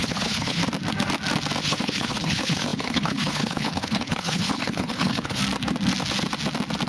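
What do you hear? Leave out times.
Ground fireworks going off continuously, shooting showers of sparks: a steady, loud rushing hiss thick with rapid crackles.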